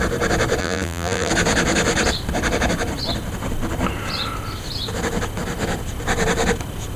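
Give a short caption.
Fine-liner ink pen scratching on paper in stretches of quick hatching strokes, with a small bird chirping repeatedly, often in quick pairs, in the background.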